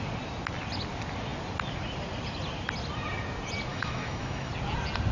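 Four sharp clicks, evenly spaced about a second apart, over open-air ambience with a few faint bird chirps. A low rumble, like wind on the microphone, builds near the end.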